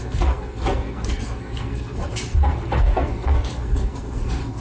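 Footsteps on a hard floor with scattered light knocks and soft low thumps at irregular intervals, as someone walks off and comes back.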